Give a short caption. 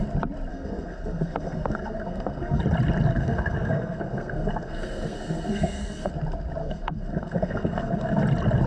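Scuba diver breathing through a regulator underwater.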